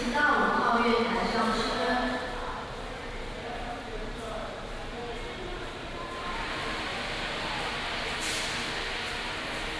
臺中轉運站, East Dist., Taichung City - In the terminal lobby
In the terminal lobby, Station information broadcast